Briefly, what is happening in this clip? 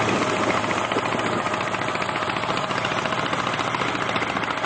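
A small wooden river boat's engine running steadily under way.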